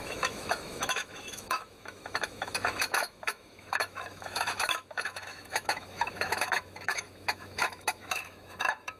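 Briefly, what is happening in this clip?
Metal clinking and clattering as the steel case of a British Army No. 7 cooker is opened and its brass petrol stove is handled.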